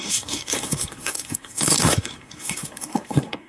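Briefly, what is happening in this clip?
Hands handling a soft padded zippered camera pouch: irregular rustling and scraping of the fabric, and its zipper being pulled open in short noisy runs.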